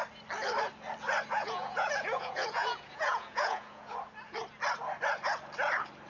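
A dog barking nonstop, a fast string of barks at about three a second.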